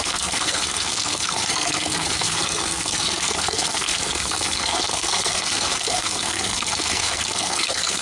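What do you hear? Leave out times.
A small trickle of water falls from a rocky ledge into a shallow pool, splashing steadily with a bright, hissy sound.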